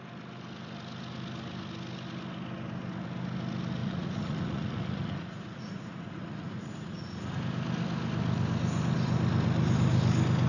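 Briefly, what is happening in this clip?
A CSX GE ES44-series diesel-electric locomotive working a freight train.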